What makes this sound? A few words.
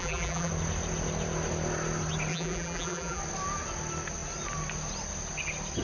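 bird calls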